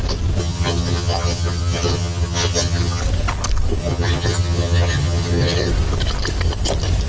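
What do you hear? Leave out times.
Close-up chewing of beef rendang and rice eaten by hand, with small mouth clicks throughout.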